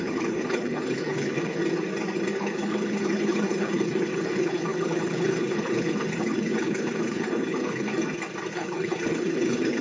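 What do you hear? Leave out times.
Added foley traffic sound: an old motor engine running steadily, with the general rumble and clatter of a busy street.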